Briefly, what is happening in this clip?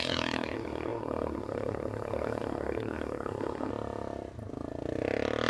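Yamaha Grizzly 700 ATV's single-cylinder four-stroke engine running hard while the quad churns through deep water.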